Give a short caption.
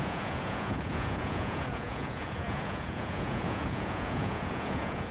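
Wind buffeting the microphone on a moving motorcycle, a loud, steady rushing noise with the bike's running noise mixed in.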